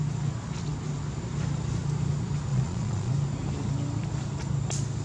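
Steady low engine-like hum with a thin high whine above it and a few light clicks; a brief sharp crackle near the end.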